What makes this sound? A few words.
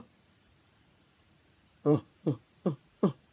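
voice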